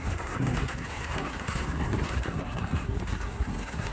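Shopping cart being pushed across an asphalt parking lot, its wheels and frame rattling steadily.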